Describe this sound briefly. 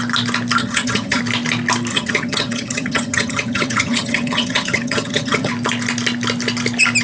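Dog lapping water from a plastic bucket.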